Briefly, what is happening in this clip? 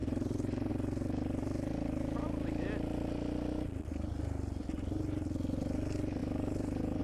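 Yamaha Raptor 700R quad's single-cylinder engine running at a steady, loud cruise as it is ridden along a dirt trail, heard from the rider's helmet. The engine note holds nearly one pitch.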